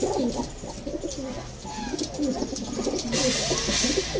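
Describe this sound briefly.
Domestic pigeons cooing: many overlapping, repeated coos from the loft flock.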